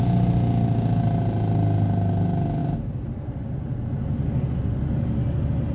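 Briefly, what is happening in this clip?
Engine of a 1975 Dodge Big Horn tandem tractor, heard from inside the cab, running steadily as the truck drives.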